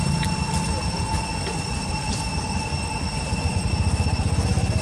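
A low, rapidly pulsing engine rumble that grows louder near the end, with faint steady high-pitched tones above it.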